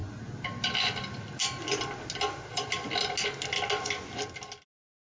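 Irregular metallic clicks and clinks as an idler pulley's bolt, washer, step spacer and nut are handled and fitted through an aluminium accessory bracket plate. The clinks stop abruptly shortly before the end.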